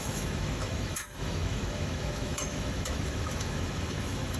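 A few sharp metallic clicks and clinks from a hand wrench on the EGR valve actuator arm and its nut, the loudest about a second in and again near the middle, over a steady low hum.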